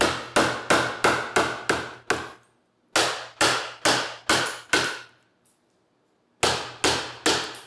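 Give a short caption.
Mallet blows driving a carving chisel into a walnut seat blank to chop out waste.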